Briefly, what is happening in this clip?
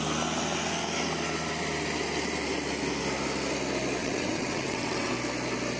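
Diesel engine of a heavy earthmoving machine running steadily.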